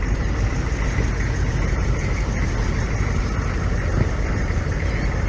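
A vehicle engine running steadily at low speed, with a constant rumble and road noise.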